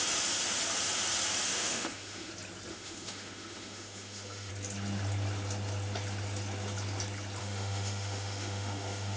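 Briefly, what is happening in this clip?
Hoover Nextra front-loading washing machine taking in water.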